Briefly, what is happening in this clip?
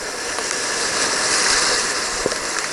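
Whitewater rapids rushing around a kayak on an artificial slalom channel.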